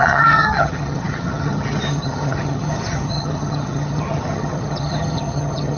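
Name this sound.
rooster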